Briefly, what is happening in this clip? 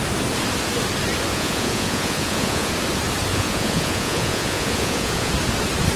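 Steady, even hiss of a hushed diving hall's background noise.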